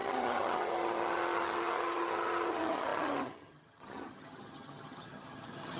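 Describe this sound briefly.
Drag-race cars running hard, engine pitch rising as they accelerate.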